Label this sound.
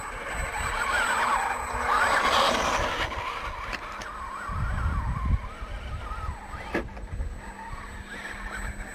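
RC car motor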